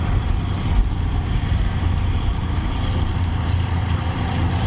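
Valmet 903 tractor's diesel engine running hard under full load as it pulls a weight-transfer sledge, a loud, steady, deep engine sound.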